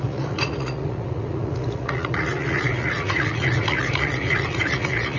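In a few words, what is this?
spoon stirring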